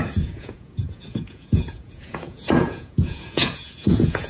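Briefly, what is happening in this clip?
Wooden rolling pin rolling dough on a bamboo cutting board: soft rubbing broken by scattered sharp knocks of the pin on the board.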